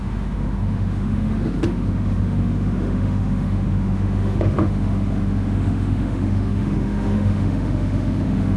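Boat motor running steadily while cruising, a low hum with a higher steady tone joining about a second in, over wind and water noise.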